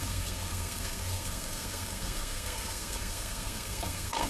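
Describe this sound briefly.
Sliced onions and green chillies frying in hot oil, a steady sizzle, with a few short knocks of the stirring spoon against the pot.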